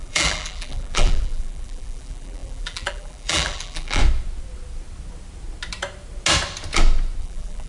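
A 30 mA type AC RCD in a consumer unit tripping under trip-time testing and being switched back on, three times about three seconds apart: each sharp snap is followed within a second by a duller click as the lever is pushed back up.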